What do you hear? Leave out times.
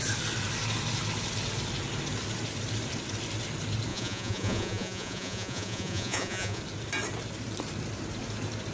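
Vegetables frying in oil in an iron kadhai on a gas stove, sizzling steadily.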